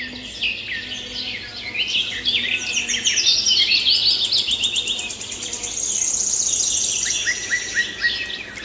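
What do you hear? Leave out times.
Small birds chirping and singing in rapid high trills and repeated phrases, almost without pause.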